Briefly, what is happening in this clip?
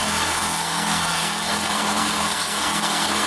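Electric drill running with a small brush wheel scrubbing old paint and rust off a sheet-steel ammunition box: a steady motor hum under an even scratchy hiss.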